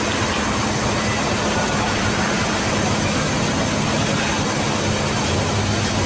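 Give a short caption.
Electrolux EWF85761 front-loading washing machine spinning its drum in the spin cycle: a steady rushing whir with a constant low hum underneath.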